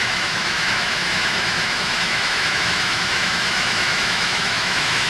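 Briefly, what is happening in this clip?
Southern Pacific AC-11 cab-forward steam locomotive working upgrade, heard from on board as a loud, steady, even roar of running noise and rushing air.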